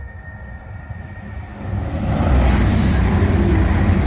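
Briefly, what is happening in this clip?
Two coupled Class 222 Meridian diesel multiple units passing at speed through the level crossing.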